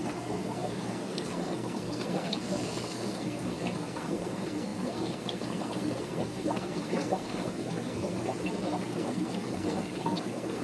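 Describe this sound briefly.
Steady trickling and bubbling of aquarium filters, with a low steady hum underneath.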